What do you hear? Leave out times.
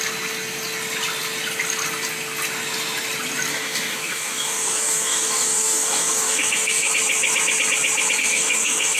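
Small electric motor salvaged from an MO drive whirring steadily with a constant hum as it drives a bird automaton's wood, aluminium and nylon mechanism.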